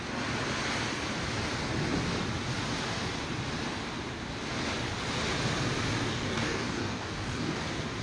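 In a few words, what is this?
storm wind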